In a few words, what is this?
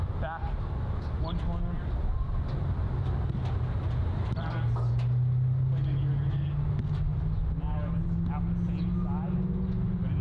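engine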